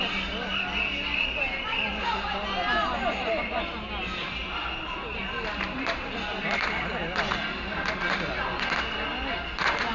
Baixi, 白沙屯, 通霄鎮 - In the railway level road
Matsu Pilgrimage Procession, Crowded crowd, Fireworks and firecrackers sound